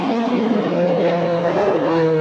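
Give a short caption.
Several racing sports cars' engines passing one after another through a corner, overlapping throughout.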